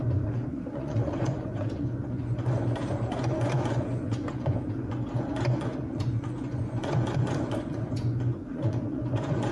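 Electric sewing machine stitching through folded cotton fabric, running in short runs that stop and start several times, the needle clattering rapidly.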